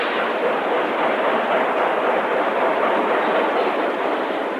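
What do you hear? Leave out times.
Steady din of a car-body assembly line, with machinery clatter and hand-held power tools and welding guns at work.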